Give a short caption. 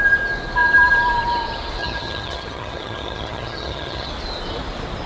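Kōkako call in forest.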